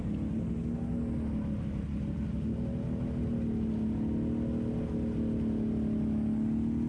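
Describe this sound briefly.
ATV engine running under load at fairly steady revs as it pushes through deep mud water, the pitch wavering up and down.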